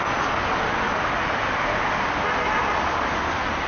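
Steady city road traffic, cars driving past close by with a continuous, even noise.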